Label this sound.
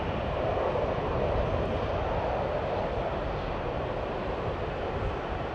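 jet engine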